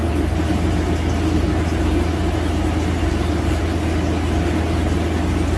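Aquarium equipment running: a steady low hum from the tank's pump with bubbling from the air-stone streams.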